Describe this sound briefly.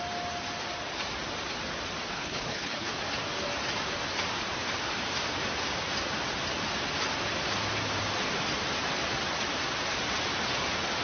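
Heavy rain and rushing floodwater running through a street.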